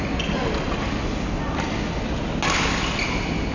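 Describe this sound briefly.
Badminton rackets hitting a shuttlecock in a rally.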